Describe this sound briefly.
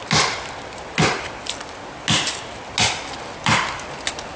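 Hultafors Classic Hunting Axe chopping into a downed silver birch log with light swings that carry no weight.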